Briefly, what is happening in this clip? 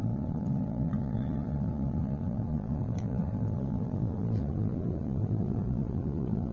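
A steady low rumble of background noise, with a faint steady hum above it and a few faint, scattered clicks.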